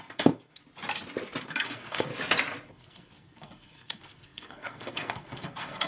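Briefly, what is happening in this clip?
Power-supply cables being handled and pushed into place inside a steel desktop tower case: rustling and scraping of the wire bundles, with scattered clicks and metallic clinks against the chassis.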